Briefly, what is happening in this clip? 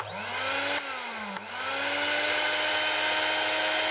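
Miyako blender's electric motor, running with no jar fitted.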